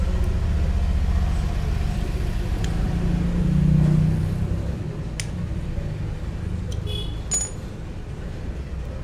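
Metal clutch shoe and clutch plate of a Honda Activa scooter clinking together as the shoe is fitted onto the plate's pivot pins: a light tap past the middle and a sharper ringing metallic clink later on, over a steady low rumble.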